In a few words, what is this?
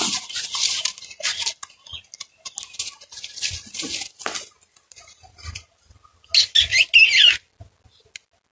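puppy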